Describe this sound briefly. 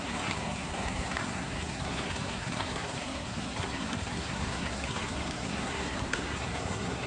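Renault Clio hatchback's engine idling steadily, heard from outside the car.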